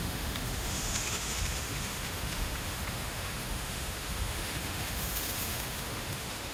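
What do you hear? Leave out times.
Steady rain falling in woodland.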